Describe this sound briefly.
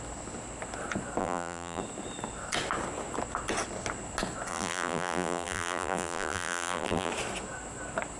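Backing liner of the double-sided adhesive tape being peeled out from under a plastic rear bumper guard: faint, intermittent ripping and rustling with small clicks.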